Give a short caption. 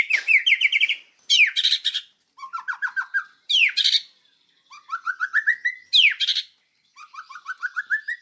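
White-rumped shama singing.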